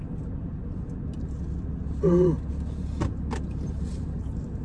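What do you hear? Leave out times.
Steady low hum of a car idling, heard from inside the cabin.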